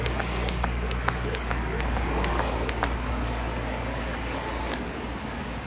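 Jump rope slapping the paving stones in a steady rhythm, about three strikes a second, stopping about two and a half seconds in. A passing vehicle's low rumble runs underneath.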